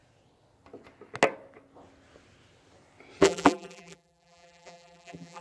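Handling noise from a phone being carried against a leather jacket sleeve: scattered rustles and knocks, the loudest pair about three and a half seconds in.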